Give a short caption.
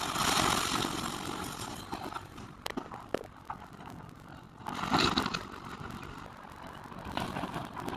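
Excavator demolishing a brick and timber-framed apartment building: the machine's engine running under repeated bursts of breaking, scraping and clattering debris as walls and framing come down, with short knocks between the bursts.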